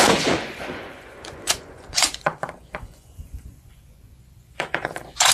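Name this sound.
rifle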